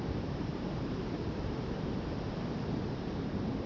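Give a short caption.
Whitewater rapid pouring steadily over a bedrock ledge, an unbroken rush of water.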